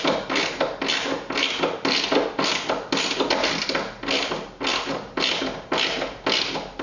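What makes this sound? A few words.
ratchet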